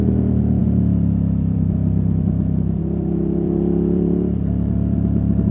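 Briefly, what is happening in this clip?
KTM 1290 Super Adventure S's 1301 cc V-twin engine, fitted with a Wings aftermarket exhaust, running under load through mountain bends.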